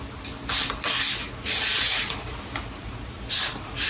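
Marker writing on flip-chart paper: a series of short, faint, scratchy strokes as letters are written.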